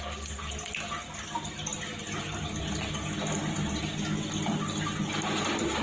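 Water trickling and dripping over a steady low hum, with one sharp click about a second in.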